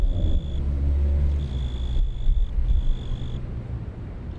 Mid-Town Belvedere, Baltimore, MD, 美国 - Barnes&Noble's Grasshopper
12 September 2016, 13:23